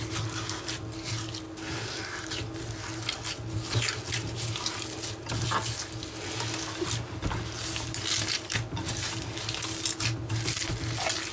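Hand kneading date paste with sesame seeds and butter in a ceramic bowl: soft, irregular squishing and crackling, with a faint steady hum underneath.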